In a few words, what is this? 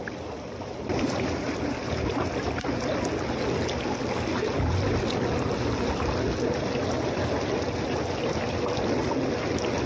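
hot tub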